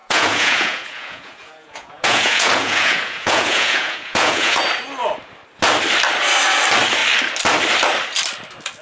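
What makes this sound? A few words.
gunshots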